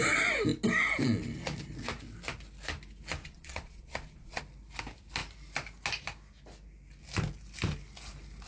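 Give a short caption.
A knife cutting through the crisp baked cheese crust of a casserole in a metal pan.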